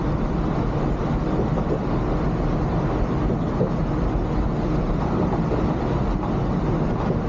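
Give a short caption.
Volvo B11R coach cruising at highway speed, heard from the driver's cab: a steady drone of its six-cylinder diesel engine mixed with road and tyre noise.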